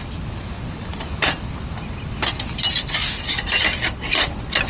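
Sharp metallic clinks and taps from a small metal hurricane oil lantern being handled, its wire bail handle and frame knocking as it is picked up from a wooden table. A single clink comes about one and a half seconds in, then a quick run of several more near the middle and end, over a low steady rumble.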